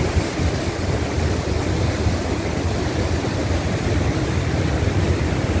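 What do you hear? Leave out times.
Creek in high flow rushing over rapids: a steady, unbroken whitewater rush.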